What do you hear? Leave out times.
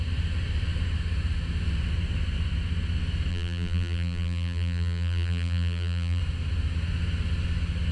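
Light aircraft engine and propeller droning steadily in cruise, heard inside the cockpit with a hiss of airflow.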